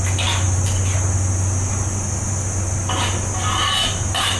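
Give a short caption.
Metal spatula scraping and knocking against a steel wok as a thin chilli sauce is stirred: a few scrapes early on.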